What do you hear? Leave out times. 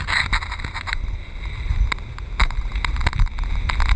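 Water rushing and splashing under an O'Brien towable tube as it is pulled through a motorboat's wake, with wind rumbling on the action camera's microphone.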